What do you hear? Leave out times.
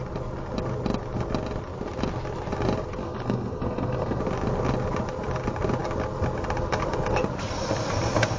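Wind and road rumble on a camera mounted low on a moving bicycle, with frequent small rattles and knocks from riding over the paving.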